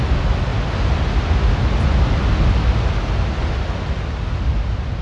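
A steady rushing noise with a deep rumble underneath, slowly fading over the last couple of seconds.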